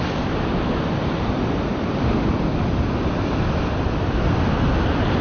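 Big seas surging and breaking against the shore, mixed with strong wind blowing across the microphone: a steady, even wash of noise.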